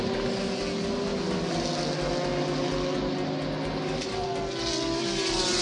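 Several endurance race cars running at high revs through a corner, their engines overlapping in a continuous drone. Near the end the sound grows louder and a hiss rises as a car passes close.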